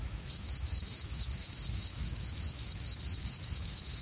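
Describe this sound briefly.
Insect trilling.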